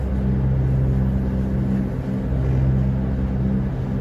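Low, steady droning tone of a few held low notes, with a couple of brief dips: an ambient drone under the performance.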